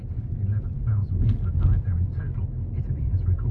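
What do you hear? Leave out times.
Steady low rumble of a car driving, heard from inside the cabin, with a radio news voice talking underneath it.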